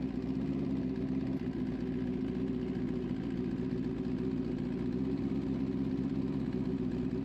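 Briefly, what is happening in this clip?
Kawasaki GPZ900's 908 cc DOHC 16-valve inline-four engine idling steadily.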